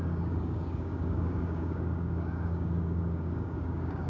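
Cabin drone of a Bombardier Dash 8 Q400 turboprop in flight: the six-bladed propellers give a steady low hum with a second tone an octave above it, over a constant rush of airflow.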